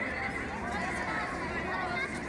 studentski centar
students center, outside of the entrance, in the framework of EBU workshop.